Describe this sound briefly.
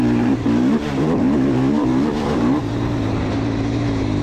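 Yamaha YFZ450 ATV's single-cylinder four-stroke engine being ridden hard, revving up and down over and over as the throttle opens and closes, with short drops in pitch where the throttle is chopped.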